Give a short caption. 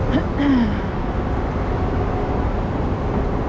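Steady city street traffic noise, a constant rumble of passing and idling vehicles.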